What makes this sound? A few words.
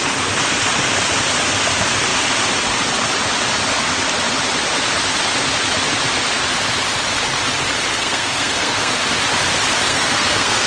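stream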